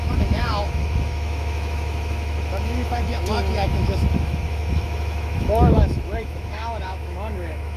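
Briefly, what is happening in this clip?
Knocking and scraping as a steel baler leg is worked loose from a hole in a wooden pallet.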